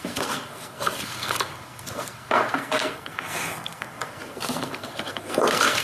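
Scattered light knocks and clunks with some rustling as equipment is handled and set down: a portable power station being placed on the floor and gear being moved about. Three sharper knocks stand out, about a third of the way in, about three-quarters in and near the end.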